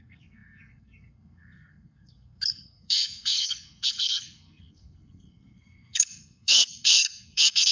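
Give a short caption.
Caged black francolins calling.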